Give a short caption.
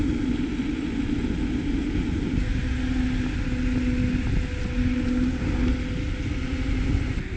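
Wind rushing over the microphone and mountain-bike tyres rolling on asphalt during a fast downhill on an electric mountain bike.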